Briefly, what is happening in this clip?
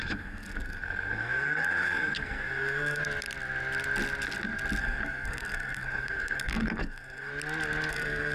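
Arctic Cat ZR500 snowmobile's two-stroke twin engine running under way, revving up and easing off several times.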